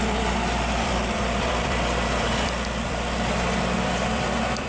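Compact farm tractor's diesel engine running steadily as the tractor drives along a field row.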